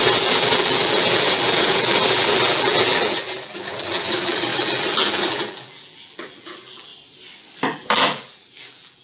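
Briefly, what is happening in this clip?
Electric domestic sewing machine stitching cotton fabric in steady runs.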